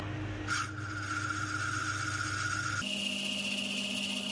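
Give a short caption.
Wood lathe running, a steady motor hum with a high whine.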